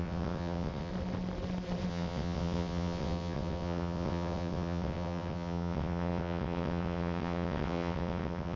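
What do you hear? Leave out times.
Blade 350QX quadcopter's four electric motors and propellers humming steadily in flight, heard close up from a camera mounted on the drone.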